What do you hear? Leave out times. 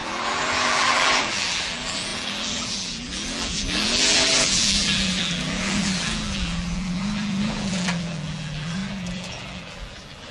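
Formula Offroad buggy's engine revving hard on a steep gravel climb, its pitch rising and falling again and again as the throttle is worked.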